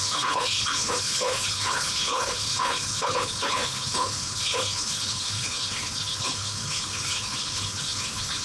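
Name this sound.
frying food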